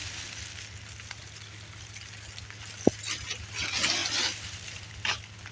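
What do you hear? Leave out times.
Leafy bushes rustling as they brush against a passing person, in two bursts.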